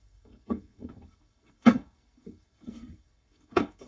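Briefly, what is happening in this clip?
Large outside micrometer's frame and a steel setting rod knocking and clunking against their fitted wooden case as the micrometer is seated and the rod is lifted out: a few separate knocks.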